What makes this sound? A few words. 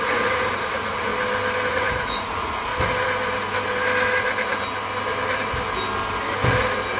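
machinery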